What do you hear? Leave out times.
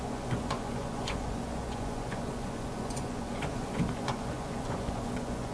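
Computer mouse and keyboard clicking.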